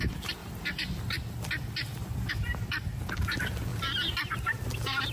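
Guinea fowl calling: short, harsh calls repeated about two or three times a second, breaking into a rapid chattering run near the end. The birds are agitated.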